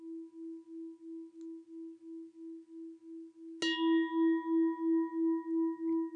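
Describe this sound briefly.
Singing bowl ringing with a steady wavering pulse and slowly fading.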